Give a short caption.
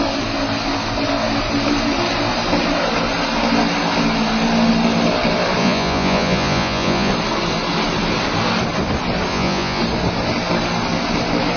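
Many rotors of a two-seat crewed multirotor drone running at full lift as it takes off and hovers: a loud, steady buzzing drone with low hums that waver slightly in pitch.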